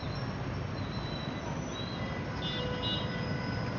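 Busy city street traffic: a steady rumble of engines and tyres, with thin high-pitched squeals over it, strongest around three seconds in.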